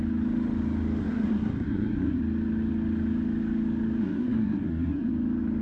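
Motorboat engine running steadily at cruising speed, with the rush of water and wind as the boat moves across the lake.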